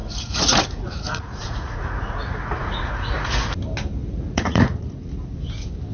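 Vinyl LP slid out of its paper inner sleeve with papery rustling and scraping, then set on the turntable platter; one sharp click about four and a half seconds in.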